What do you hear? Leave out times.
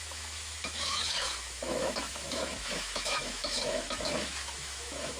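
Noodles sizzling in hot oil in a wok.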